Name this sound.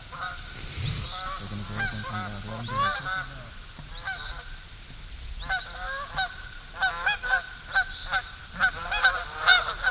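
goose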